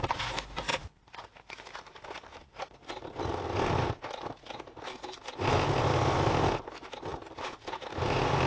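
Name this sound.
sewing machine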